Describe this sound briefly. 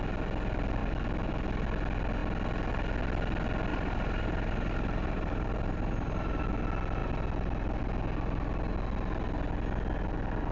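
Helicopter's turbine engine running steadily on the ground after landing: an even whine of a few held tones over constant engine noise, without change in pitch or level.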